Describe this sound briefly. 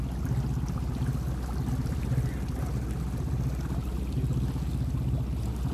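Small sailing yacht's engine running steadily at low pitch, the yacht under power with its mainsail covered, with water washing along the hull.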